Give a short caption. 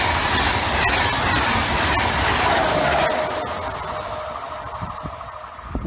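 A TGV high-speed train passing close by at speed.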